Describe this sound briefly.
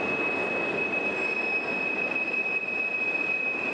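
Freight cars rolling past steadily, the continuous noise of steel wheels on rail.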